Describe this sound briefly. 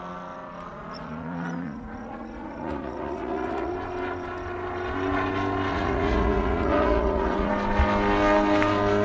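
DA 120 twin-cylinder two-stroke gas engine with tuned pipes on a 140-inch RC Bushmaster plane.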